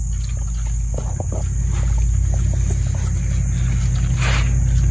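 Pigs eating grain from feed pans: scattered crunching and small clicks of chewing, with one short breathy snuffle about four and a half seconds in. A steady low hum and a high insect chirr run underneath.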